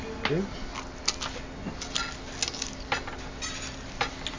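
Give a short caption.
Metal fork and serving utensil clinking and scraping on a ceramic plate as a whole grilled fish is filleted, in a scatter of short, irregular clicks over a steady low hum.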